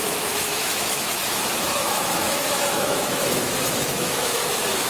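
A football stadium crowd singing and chanting, heard from far off as one steady, wavering roar, mixed with the hiss of steady rain.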